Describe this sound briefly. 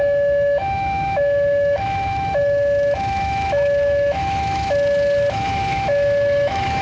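Railway level-crossing warning bell sounding its two-tone alarm.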